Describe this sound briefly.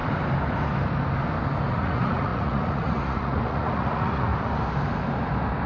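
Steady hum of distant city traffic, even throughout with no single loud event.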